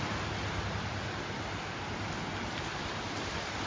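Steady wind on the microphone over gentle surf lapping at the shore.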